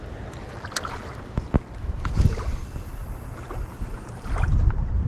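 Wind buffeting the microphone as a low rumble that swells near the end, with a few sharp clicks and taps in the first half.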